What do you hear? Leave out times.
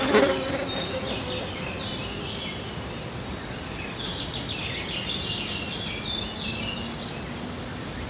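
Summer meadow ambience: insects buzzing, with scattered bird chirps.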